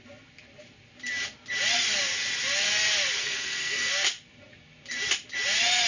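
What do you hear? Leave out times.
Cordless drill boring small tap-drill holes for an M4 tap through a panel, via a drill template.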